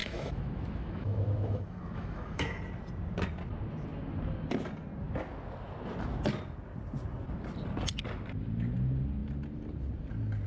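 Skatepark sounds: sharp, irregularly spaced clacks of wheels and decks hitting concrete, about eight in all, over a steady low rumble of city traffic and wind.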